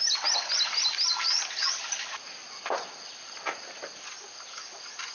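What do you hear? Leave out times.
Birds chirping over a steady high-pitched insect drone, with scattered clicks and knocks of a knife and spoon working food on a wooden cutting board.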